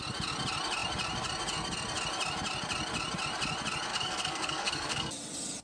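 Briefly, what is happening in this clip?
A mini Jeep's small engine cranked over by its electric starter with a fast, even pulse and a wavering whine, not firing.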